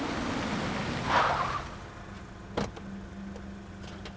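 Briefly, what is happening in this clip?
A car drives up on wet pavement.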